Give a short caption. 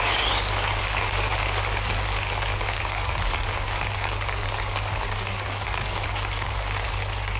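A large concert audience applauding and cheering, with calls rising above the clapping.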